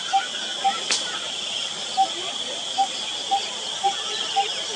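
Natural grassland ambience: a steady high insect drone, with a short low call repeated about twice a second. A single sharp click comes about a second in.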